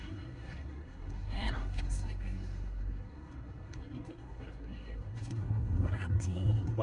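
Low, steady road and engine rumble inside a moving car's cabin, louder for a couple of seconds early on, with brief voices over it.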